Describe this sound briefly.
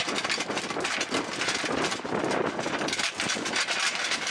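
Boat engine running steadily while the boat is under way.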